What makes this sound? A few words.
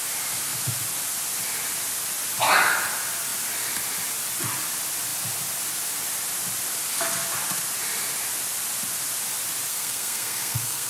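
room tone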